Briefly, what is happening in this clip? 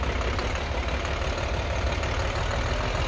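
Rebuilt FAW 260 hp six-cylinder diesel truck engine idling steadily on its first run after the rebuild.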